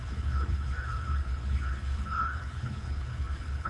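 A Hunter 310 sailboat under way, heard from the cockpit: a steady low rumble with light wind noise and faint short flickers higher up.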